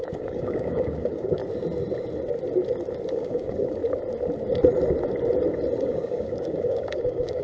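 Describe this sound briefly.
Underwater noise picked up inside a camera's waterproof housing on a scuba dive: a steady muffled rushing, with bubbling from a diver's regulator.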